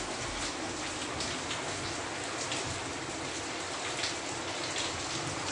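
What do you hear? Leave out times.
Steady rain falling, an even hiss scattered with fine drop ticks.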